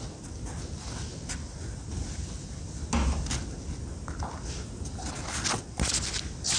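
Handling noise from a phone camera carried through small rooms: a low rumble with scattered light knocks and rustles. The sharpest knock comes about two-thirds of the way in, with a rustle soon after.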